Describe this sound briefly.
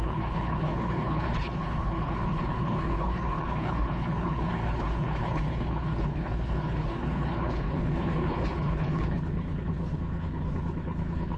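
Kubota L2501 tractor's three-cylinder diesel engine running steadily under load while pulling a disc harrow through grassy ground, with occasional clicks.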